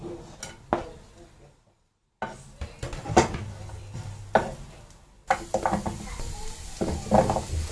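Wooden spoon knocking and scraping against a nonstick frying pan while stirring garlic, onion and ginger in oil, with several sharp knocks and brief silences between stretches. From about five and a half seconds in, cubes of kalabasa (squash) clatter into the pan over a steady hiss.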